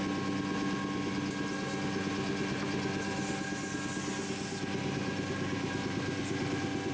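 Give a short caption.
Anderson Stratos Pro CNC router running steadily while its drilling head bores dowel holes in the wood, a machine hum with several steady tones.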